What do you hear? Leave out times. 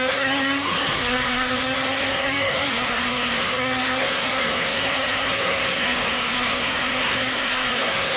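Open-wheel race car engine heard from the onboard camera, its pitch rising under acceleration and falling as the car brakes and downshifts for several corners.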